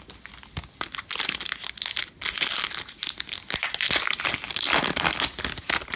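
Foil wrapper of a basketball trading-card pack crinkling and tearing as it is ripped open by hand and the cards are pulled out, loudest in the second half and stopping just before the end.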